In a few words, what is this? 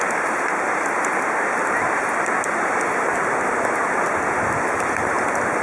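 road traffic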